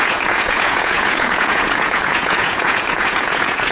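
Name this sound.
audience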